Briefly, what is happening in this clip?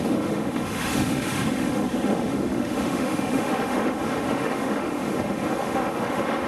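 A steady drone like a running motor, mixed with rushing wind noise on the microphone as it moves at speed over snow.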